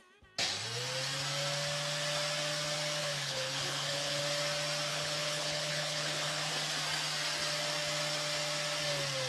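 Vacuum cleaner switched on about half a second in. Its motor whines up to speed and runs steadily with a loud rush of air, then winds down with a falling whine near the end.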